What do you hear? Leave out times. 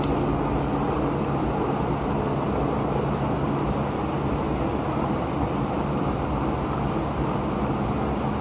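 Shallow river water running over stones, a steady rush.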